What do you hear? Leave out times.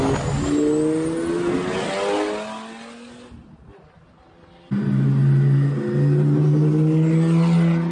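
Engine-swapped Land Rover Discovery's Mercedes OM606 straight-six turbo-diesel accelerating hard, its note climbing in pitch through each gear and dropping at every shift, over several hard runs that cut off abruptly between them.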